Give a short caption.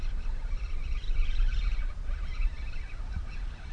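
Steady low rumble of wind on the microphone, with scattered light splashing and handling noise as a small fish is swung out of the water and handled on the boat's deck.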